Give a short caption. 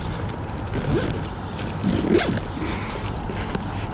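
Handling noise from gear on a rocky bank: rustling with scattered small clicks and scrapes, over a steady hiss of wind on the microphone.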